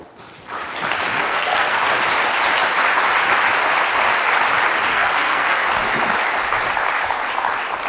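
Audience applauding, beginning about a second in and dying down near the end.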